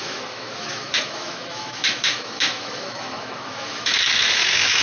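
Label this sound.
clicks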